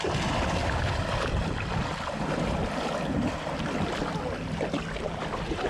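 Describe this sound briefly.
Wind buffeting the microphone over the rush of sea water as a small boat runs along.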